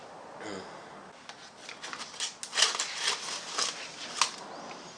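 Rustling and crackling handling noise: a run of short sharp clicks and crinkles over about three seconds, after a brief murmur of voice near the start.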